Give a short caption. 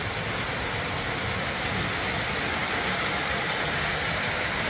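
Lionel O-27 Alco model train running on three-rail track, its motor whirring and its wheels clattering over the rails.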